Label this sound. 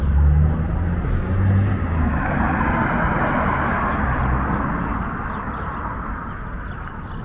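birds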